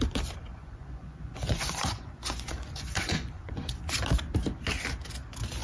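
Stiff cardstock role-playing game cards being handled: scattered short rustles and light clicks as cards are slid apart, set down on the stacks and picked up again.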